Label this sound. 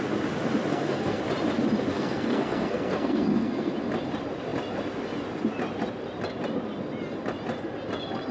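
steam train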